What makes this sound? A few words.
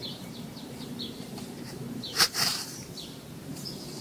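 bird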